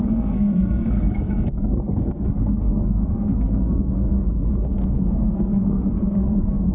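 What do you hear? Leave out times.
Riding noise from a bicycle picked up by a handlebar camera: a steady rumble of tyres on pavement and wind on the microphone, with a low steady hum underneath.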